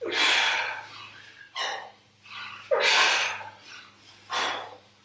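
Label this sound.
breathing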